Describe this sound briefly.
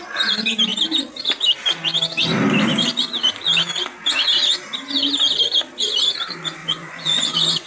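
A flock of chicks peeping continuously in short, high, falling cheeps, with a hen clucking low now and then.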